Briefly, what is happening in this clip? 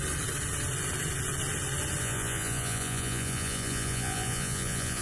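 Homemade mini fogging machine driven by a small Tamiya DC motor, running steadily on batteries: a constant low hum with a hiss over it.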